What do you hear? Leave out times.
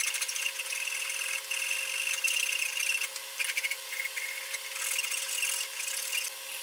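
Hand files shaping a walnut saw handle: quick rasping strokes of metal teeth on hardwood, in spells.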